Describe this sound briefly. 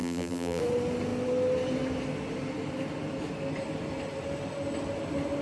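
Queensland Rail EMU electric train pulling along the platform, its traction motor whine rising steadily in pitch as it gathers speed over the rumble of wheels on the rails.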